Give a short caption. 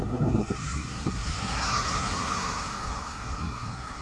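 Wind buffeting the microphone over a steady low rumble.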